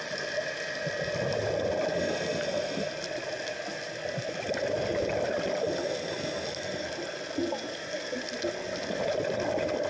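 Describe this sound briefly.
Scuba diver's exhaled bubbles from the regulator heard underwater.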